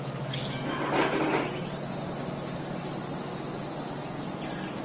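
Insects trilling: a steady high-pitched buzz that stops shortly before the end. A short burst of rustling noise about a second in is the loudest moment.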